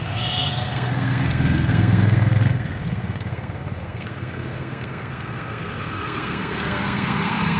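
Road traffic passing, with a motorcycle engine running loudest about one and a half to two and a half seconds in, then fading before more traffic builds up again near the end.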